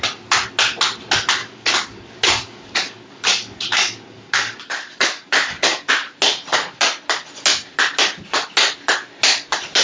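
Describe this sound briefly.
A penny being struck back and forth across a tabletop in a fast rally of penny pong.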